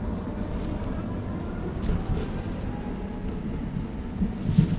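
Tram heard from inside the passenger car: a steady low rumble of the tram running, with scattered faint clicks and a brief louder rattle and hiss near the end.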